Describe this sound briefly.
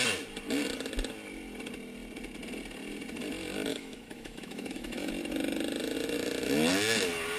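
Yamaha YFZ450 ATV's single-cylinder four-stroke engine running at low speed on a trail, with a few quick revs that rise and fall.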